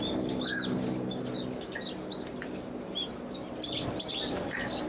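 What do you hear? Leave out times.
Small birds chirping and twittering, many short, high calls scattered throughout, heard faintly over a low steady hum.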